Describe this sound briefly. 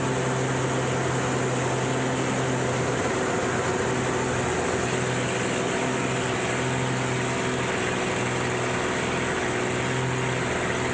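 Aerobatic airplane's piston engine and propeller droning steadily in the cockpit, with small shifts in pitch now and then, over a constant airflow hiss.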